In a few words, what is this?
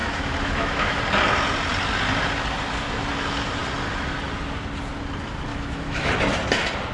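vehicle engine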